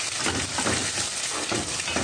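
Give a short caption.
Eggs sizzling in hot oil in a frying pan, a steady hiss, while a wooden spatula scrapes the pan and breaks them up in repeated short strokes.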